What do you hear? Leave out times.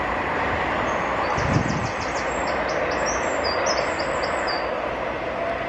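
Class 769 bi-mode multiple unit running on its diesel engines as it pulls away down the line. Its engine and wheel noise fades steadily into the distance. Birds chirp over it.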